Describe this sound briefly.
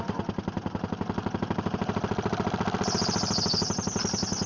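Rail motorcar (speeder) engine running.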